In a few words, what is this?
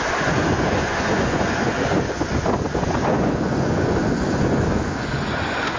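rail trolley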